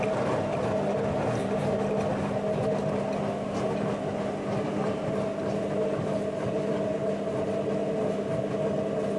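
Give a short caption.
Front-loading washing machine drum tumbling.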